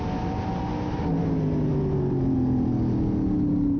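A NASCAR Modified race car's V8 engine running at racing speed, heard from inside the cockpit. About a second in, the engine note slowly drops in pitch. It then fades out near the end.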